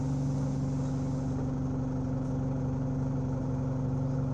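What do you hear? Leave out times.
Alexander Dennis Enviro200 single-deck bus engine running at a steady note.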